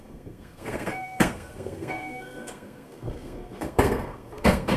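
Sharp clacks and knocks of crew-cab equipment and doors on a Keikyu New 1000 series train standing at its terminus, with two short beeps about a second apart early on.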